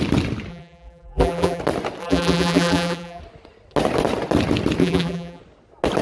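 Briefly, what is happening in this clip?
Prestigious "Lightning Strike" firework cake firing shot after shot.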